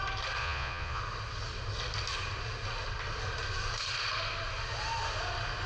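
Game ambience: a steady low rumble with three sharp cracks, about half a second, two and three and a half seconds in, the last the loudest, and faint distant voices.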